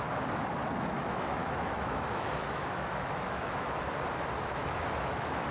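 Steady outdoor background noise: an even rumble and hiss with no distinct events.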